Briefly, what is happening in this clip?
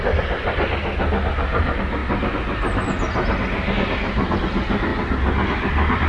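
Great Western 4-6-0 steam locomotive working a train of coaches as it approaches, its exhaust and rumble of wheels growing steadily louder.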